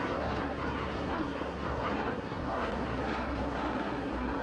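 Lockheed C-130 Hercules passing low overhead, its four turboprop engines and propellers making a steady, loud drone.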